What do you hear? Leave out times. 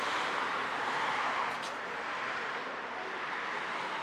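Road traffic: a vehicle passing on a city street.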